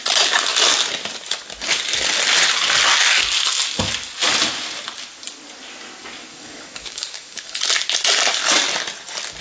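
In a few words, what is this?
card pack wrapper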